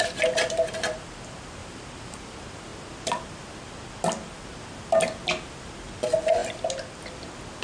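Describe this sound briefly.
Diced carrot pieces dropping one by one into a mixer jar of milk: irregular sharp taps and clicks, sometimes two or three close together, with a few short low ringing tones among them.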